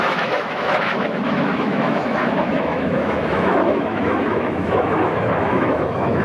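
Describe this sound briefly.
F/A-18 Hornet jet fighter's twin General Electric F404 turbofans, a steady loud roar as the jet climbs and banks away after a high-speed pass; the roar settles lower in pitch as it goes.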